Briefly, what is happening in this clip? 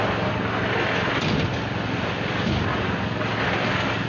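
A small engine running steadily throughout, with a few sharp knocks of a concrete bucket being handled over the steel rebar.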